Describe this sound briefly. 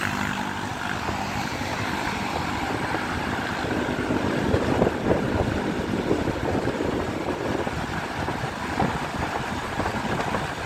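A motorcycle running at cruising speed, with a steady rush of wind and road noise over the engine.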